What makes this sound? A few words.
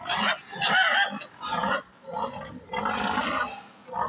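pig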